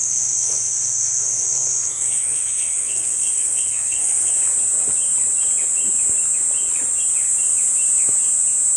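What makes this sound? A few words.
insects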